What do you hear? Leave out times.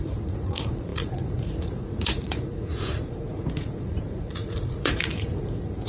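Scissors snipping through the stems and roots of Echeveria pallida succulents.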